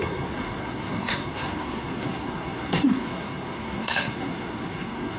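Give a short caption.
Kitchen bowls knocking together and a metal spoon clinking as cooked macaroni is tipped from one bowl into a large mixing bowl.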